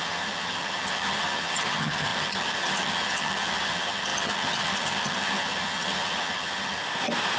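Scattered light clicks of a computer mouse and keyboard over a steady hiss, with one sharper click near the end.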